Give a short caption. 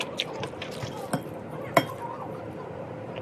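Soft, sticky squishing of dressed noodles being lifted and stirred with a metal spoon and chopsticks in a glass bowl, with light clinks of the cutlery against the glass.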